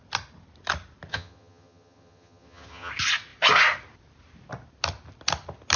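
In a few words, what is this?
slime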